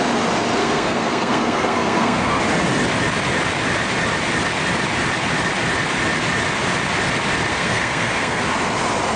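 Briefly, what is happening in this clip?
Tokaido Shinkansen N700S sixteen-car train passing through a station at high speed without stopping.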